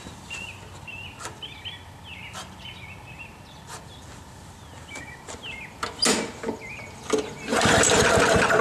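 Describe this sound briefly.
Briggs & Stratton Classic single-cylinder push-mower engine pull-started after a carburetor repair.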